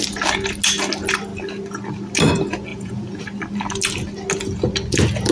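Fork stirring and tossing a yogurt-dressed lettuce salad on a china plate: soft wet squishing of the leaves with scattered light clicks of the fork against the plate, and one louder scrape about two seconds in.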